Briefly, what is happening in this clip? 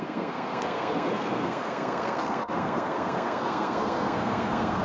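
Wind rushing and buffeting on the microphone as a steady noise with a low rumble.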